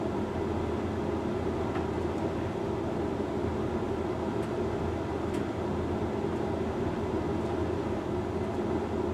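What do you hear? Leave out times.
Hoover Link X Care HLX C10DRGR condenser tumble dryer running mid-way through a Rapid 45 drying cycle: drum turning and fan running with a steady rumble and hum.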